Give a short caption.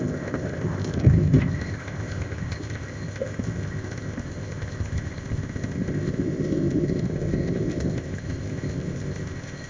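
Underwater sound: a steady low mechanical hum, engine-like, carried through the water.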